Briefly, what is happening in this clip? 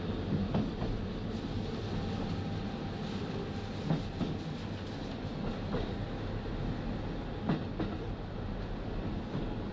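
Running noise inside a KiHa 40 diesel railcar under way: a steady rumble of the diesel engine and wheels on the rails, with an occasional sharp knock as the wheels cross rail joints.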